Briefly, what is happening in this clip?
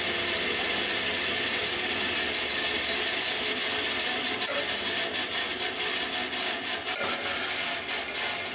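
Band saw running with nothing in the cut and slowly winding down, its motor hum dying out early and the wheel-and-blade noise fading gradually.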